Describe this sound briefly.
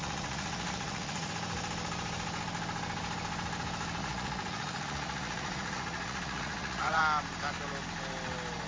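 Small stationary diesel engine running steadily, driving a Parker hydraulic pump on a drilling rig through a spinning shaft coupling, with an even hum.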